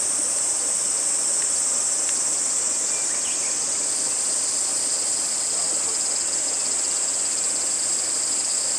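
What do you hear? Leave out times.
A steady, high-pitched drone of summer insects in trees and grass.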